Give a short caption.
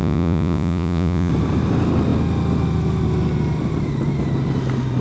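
Honda Gold Wing's flat-six engine running under way, with wind rushing over the microphone, getting quieter as the bike slows.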